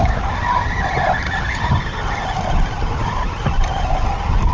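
Spinning reel being cranked as a small pike is reeled in, a whirring whine that wavers up and down with the turns of the handle, with a few light clicks; low wind and water noise underneath.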